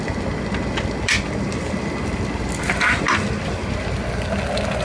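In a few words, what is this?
water pouring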